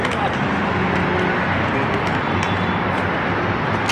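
Steady low street and traffic hum with a few light clicks and faint muffled voices.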